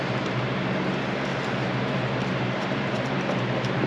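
Steady workshop room noise: an even hiss with a low, steady hum, like a running air-conditioning unit.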